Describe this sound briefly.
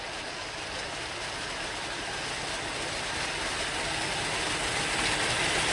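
British Rail Class 50 diesel locomotive.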